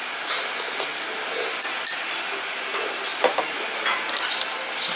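Two quick light clinks of ceramic tableware about two seconds in, each ringing briefly, followed by a duller knock a second and a half later, over a steady restaurant background.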